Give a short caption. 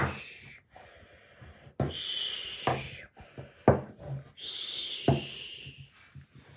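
Small toy figurines knocking and clicking against a tabletop as they are set down and moved.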